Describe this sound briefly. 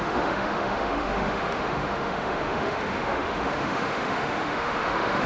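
Yard switcher slowly hauling a set of 115-series electric cars across the tracks: a steady rumble and hiss of engine and rolling wheels that grows gradually louder.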